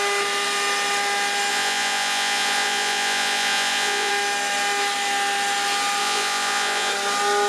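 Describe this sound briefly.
Router mounted in a router table, spinning a keyhole bit at full speed: a steady high whine.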